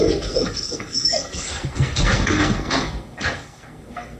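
Keeshond whimpering softly in a few short whines, one rising in pitch, at a cat it has seen outside. A few faint knocks or scuffs follow, then the dog goes quiet.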